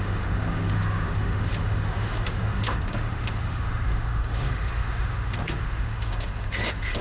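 Ignition key being turned in an old RV with a dead battery: the key ring jingles and there are several sharp clicks, but the engine does not crank. A steady low hum runs underneath.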